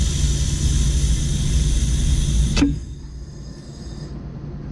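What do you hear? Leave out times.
Handheld laser welder with wire assist running a weld along an eighth-inch aluminum butt joint.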